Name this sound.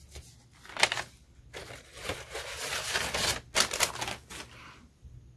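paper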